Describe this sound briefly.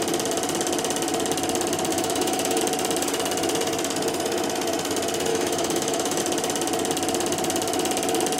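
Film projector running, its mechanism giving a steady, fast, even clatter.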